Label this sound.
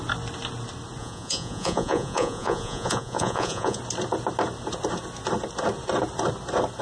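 nut driver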